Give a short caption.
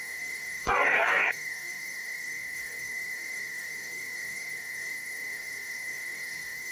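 Amateur radio repeater channel idle between transmissions.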